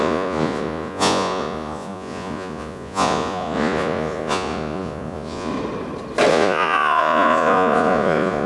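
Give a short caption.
Tennis ball being struck with rackets and bouncing on an indoor court: a string of sharp, irregularly spaced hits through the rally, echoing in the hall.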